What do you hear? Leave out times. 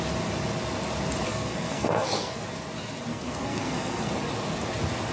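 Meat sizzling on a tabletop grill pan: a steady hiss with a faint steady hum under it and a few light clicks.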